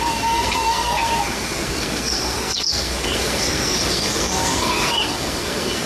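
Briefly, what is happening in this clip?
Tawny owls calling: short, faint wavering hoots repeated at intervals.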